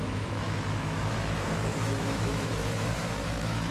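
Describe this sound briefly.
Engines of several small dirt-track race cars running hard around the oval together, a steady overlapping engine drone.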